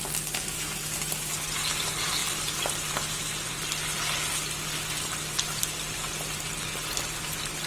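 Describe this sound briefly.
Floured chicken thigh pieces shallow-frying in a frying pan of hot salad oil.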